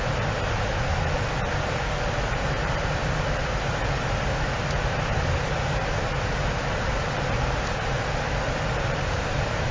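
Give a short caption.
Boeing 747-400 cabin noise in cruise: a steady, unbroken rush of airflow and engine noise with a low rumble underneath.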